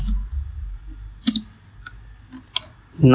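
Two short, sharp computer mouse clicks, a little over a second apart, against faint low room hum.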